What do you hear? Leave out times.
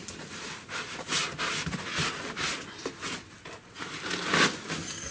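Foam packing and cardboard rubbing and scraping in irregular strokes as a CNC router's frame is worked loose from its foam insert in a cardboard box.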